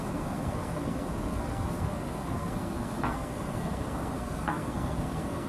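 Steady low room noise with the faint sounds of hands kneading soft biscuit dough in a glass bowl, and two brief faint sounds about three and four and a half seconds in.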